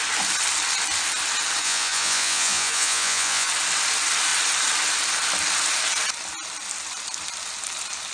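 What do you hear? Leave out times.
A wooden spatula knocks and scrapes a few times as fried okra is pushed into a pan of yogurt gravy.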